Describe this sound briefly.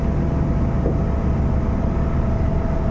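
Drilling rig machinery running with a steady low rumble and a constant whine.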